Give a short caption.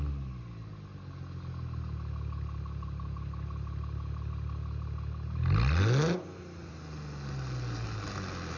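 Mercedes-Benz SL (R230) engine through an all-titanium exhaust.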